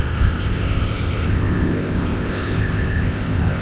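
Street traffic: cars and motorbikes passing on a wet city road, a steady low wash of engine and tyre noise that grows a little louder after about a second.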